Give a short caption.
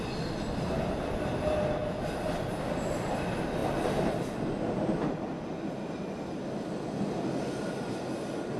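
Older MBTA Orange Line subway train pulling into an underground station, its wheels squealing on the rails.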